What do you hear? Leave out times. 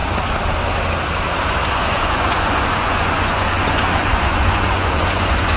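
Wind rushing over the microphone of a camera on a moving bicycle: a steady rush with a heavy low rumble.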